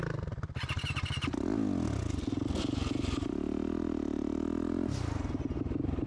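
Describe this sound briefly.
Turbocharged 2021 Yamaha YZ450F's single-cylinder four-stroke engine running under way on a dirt trail, the revs rising and falling over and over with the throttle.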